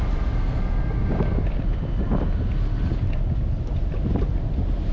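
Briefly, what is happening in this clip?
Wind buffeting the microphone of a camera riding on a moving bicycle, a steady low rumble mixed with city traffic noise.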